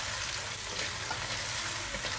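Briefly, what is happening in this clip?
Clams in their shells sizzling in hot oil with ginger and garlic in a nonstick wok, stirred with a wooden spatula, the shells clicking and clattering against each other and the pan throughout the steady sizzle.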